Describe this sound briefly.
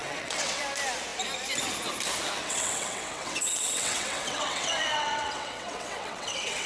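Badminton rackets hitting a shuttlecock in a rally, sharp cracks at uneven intervals, with the squeak of court shoes on the floor and voices in the hall behind.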